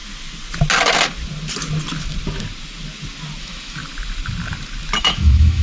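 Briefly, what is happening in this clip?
Clinks and knocks of small glass tea glasses and a metal teapot against a metal tray as tea is poured.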